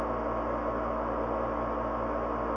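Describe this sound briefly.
A steady background hum of several constant tones over a low, even hiss, unchanging throughout; the wire twisting makes no sound that can be picked out.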